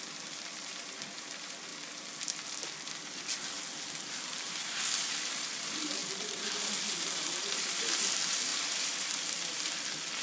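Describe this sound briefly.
Okra and sliced onions sizzling as they fry in ghee in a metal pan, with a spatula stirring them and clicking against the pan now and then.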